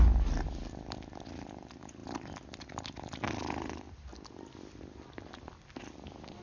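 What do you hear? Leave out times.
British shorthair kitten purring steadily while dozing.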